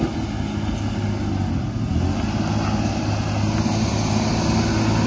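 Stock Toyota Prado's engine running steadily under load as the 4WD climbs a muddy, rutted incline, slowly getting louder.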